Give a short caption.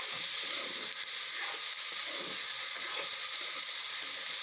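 Marinated chicken pieces sizzling as they fry in hot oil in a kadai: a steady hiss, with faint knocks now and then.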